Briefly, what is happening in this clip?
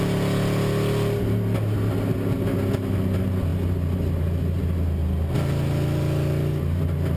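A race car's engine heard from inside the cockpit while lapping, its revs falling and rising with gear changes.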